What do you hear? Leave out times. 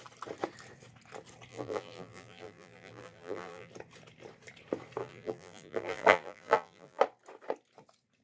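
A dog eating chicken noodles from a plastic bowl: rapid, irregular chewing, smacking and slurping.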